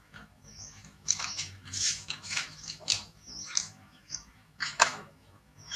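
Young macaque gnawing on a dry twig: a faint, irregular run of short crunches and crackles.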